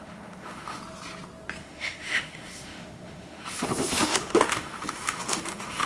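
Stiff paper rustling and crinkling as the page of a spiral-bound desk calendar is flipped over by hand. A few faint taps come first, then a dense run of crinkling starts about four seconds in.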